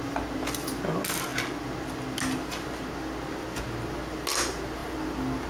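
Sharp plastic clicks and snaps from a Toshiba L635 laptop's bottom access panel being worked on its clips, about half a dozen, with the loudest snap about four seconds in.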